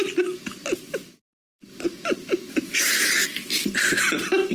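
A man laughing hard, in two fits of short breathy laughs with a brief pause between them about one and a half seconds in.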